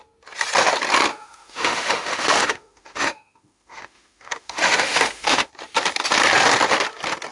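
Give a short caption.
Hot Wheels blister packs, plastic bubbles on cardboard cards, rustling and clattering against each other as they are rummaged through and picked up in a wire bin, in irregular bursts with short pauses.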